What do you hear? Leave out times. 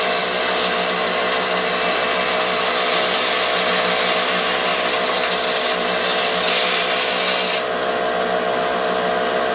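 Bandsaw running steadily with a Starrett bimetal variable-pitch blade, cross-cutting small pieces of brass.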